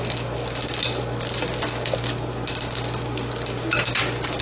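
Oil sizzling and crackling in a frying pan, with scattered small clicks and pops.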